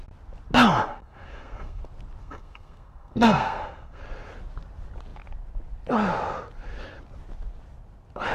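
A man's forceful voiced exhalations, four sharp "hah" breaths about two and a half seconds apart, each dropping in pitch. The held breath is released with the thrust of a kick. Softer breaths come in between.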